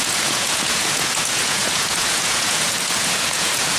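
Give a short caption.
Steady rain falling, with many scattered drop ticks.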